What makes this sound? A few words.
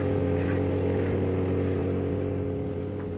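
trowel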